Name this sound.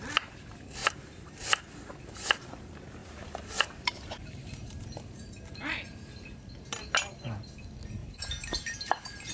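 wok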